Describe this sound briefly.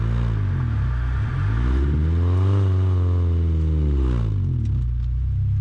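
Exhaust note of a Honda Prelude's H22 2.2 VTEC inline-four through a full SRS stainless exhaust with no catalytic converter, heard at the tailpipe while driving. The engine holds steady revs with a few quick drops in pitch.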